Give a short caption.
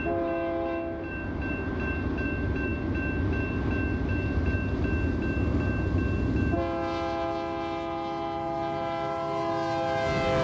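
A railroad crossing bell rings steadily as a Union Pacific freight train's diesel locomotive approaches, blowing its horn in the grade-crossing pattern: long, long, short, long. The last long blast dips in pitch as the lead locomotive reaches the crossing.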